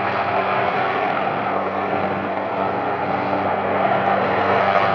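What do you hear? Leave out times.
Light helicopter flying low with a sling load on a long line, its engine and rotor running steadily with two steady low tones, growing a little louder and softer as it moves.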